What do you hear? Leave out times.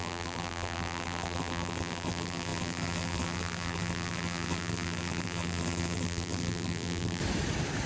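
Ocean surf washing up a cobblestone beach, with wind on the microphone.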